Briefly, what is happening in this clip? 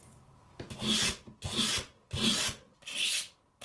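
Hand sanding on 400-grit sandpaper.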